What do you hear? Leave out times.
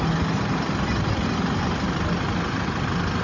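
Light diesel truck's engine idling close by, a steady low hum over street noise.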